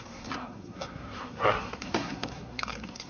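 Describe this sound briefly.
Close-miked eating sounds from people eating fried chicken: chewing and lip-smacking with many small wet mouth clicks.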